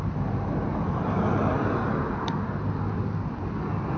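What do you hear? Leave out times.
Busy city road traffic: a steady rumble of engines and tyres from passing vehicles, swelling and easing as they go by.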